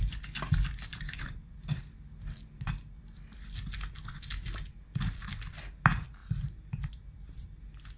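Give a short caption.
Pestle grinding fresh red chilies and tomato into sambal in a stone mortar (cobek): irregular wet crushing and scraping strokes, with a few sharper knocks.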